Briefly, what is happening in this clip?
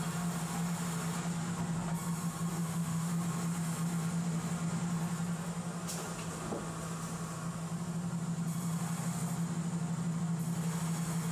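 Sawmill processing-line machinery running steadily: a constant low hum under a broad mechanical rush, with a few brief knocks as timber passes through.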